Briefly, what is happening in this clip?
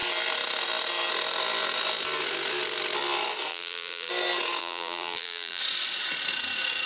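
Angle grinder cutting through the sheet-metal floor panel over a car's fuel tank: a loud, dense hiss over a steady motor whine.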